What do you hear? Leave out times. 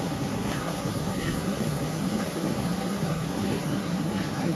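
A steady mechanical drone, with a few light clinks and scrapes of a spatula stirring soya chunk curry in a wok.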